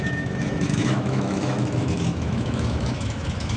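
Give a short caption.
Engines of classic cars running as the cars drive past on a city street, with traffic noise.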